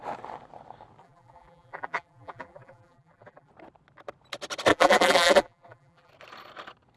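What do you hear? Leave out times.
Cordless DeWalt drill with a 10 mm socket driving lag bolts through a plastic bracket into pre-drilled wood.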